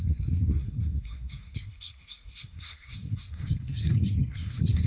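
Wind buffeting the microphone in gusts, with a bird's rapid, evenly repeated high chirps running over it.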